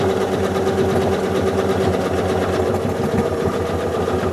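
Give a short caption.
Home sewing machine running steadily during free-motion quilting, its needle stitching rapidly through the layers of a quilt in a dense echo-filled boomerang design.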